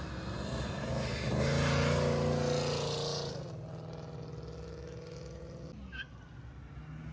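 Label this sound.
car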